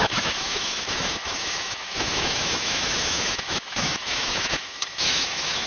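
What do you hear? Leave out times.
Scratchy abrasive hiss of rusty metal parts being scrubbed or sanded clean, broken by frequent short pauses.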